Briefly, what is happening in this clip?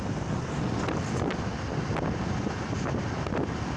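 Car driving along a road: a steady low rumble of road and wind noise, with frequent brief knocks and buffets.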